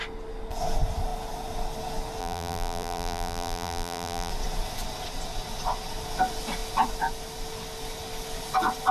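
Minced garlic frying gently in olive oil in a frying pan on a gas burner, a steady soft sizzling hiss over a constant kitchen hum.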